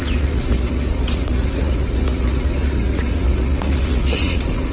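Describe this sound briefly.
Vehicle engine running, heard from inside the cab as a steady low rumble with a constant hum.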